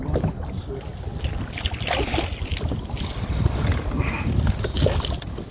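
Wind buffeting the microphone in a low rumble, with water lapping at a kayak and scattered small knocks and splashes.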